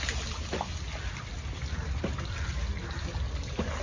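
Shallow stream water trickling, with light splashes as water is scooped and thrown by hand onto an elephant's body, over a steady low rumble.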